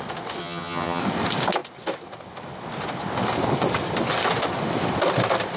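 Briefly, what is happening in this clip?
Lobster pots knocking and rattling against each other and the boat's deck as they are lifted and stacked: a run of clicks with a couple of sharper knocks, over wind buffeting the microphone.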